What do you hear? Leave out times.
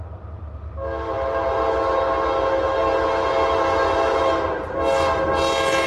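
A CSX freight locomotive's air horn sounding for a grade crossing.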